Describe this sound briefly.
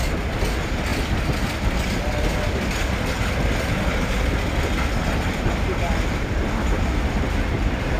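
Freight train of empty bogie flat wagons rolling past close by: a loud, steady rumble of wheels on rail that holds throughout.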